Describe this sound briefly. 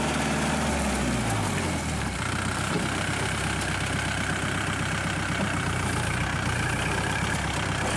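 Kubota L5018 tractor's diesel engine running steadily while it drives a Maschio rotary tiller through wet paddy mud.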